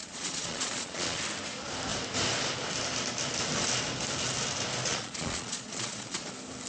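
Plastic-wrapped towel packs rustling and crinkling as they are handled off a conveyor belt and packed into a cardboard carton, loudest in the middle. A steady low machine hum runs underneath.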